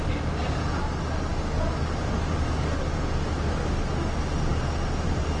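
Steady low engine drone and road noise heard from inside a vehicle moving slowly across an airport apron.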